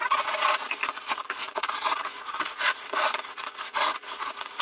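Scissors scraping and slitting the packing tape along the seam of a foam shipping box, an irregular series of short scraping strokes of the blade against tape and foam.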